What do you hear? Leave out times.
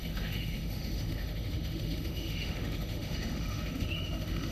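Steady low rumbling outdoor background noise, with a few faint high chirps now and then.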